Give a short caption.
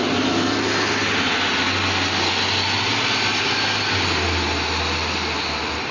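A 2011 New Flyer C40LF CNG transit bus's natural-gas engine accelerating away from a stop.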